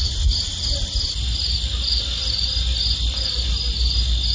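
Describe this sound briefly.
Insects chirping outdoors.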